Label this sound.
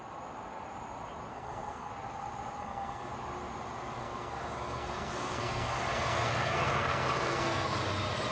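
train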